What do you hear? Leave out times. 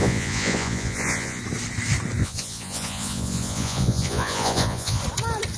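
Spotted pony's hooves beating on grass turf at a canter, a run of soft dull strikes.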